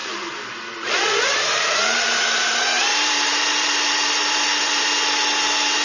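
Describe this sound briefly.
Cordless drill with a hole saw cutting through the ATV's plastic front panel. The motor whine rises and steps up in pitch as the trigger is squeezed.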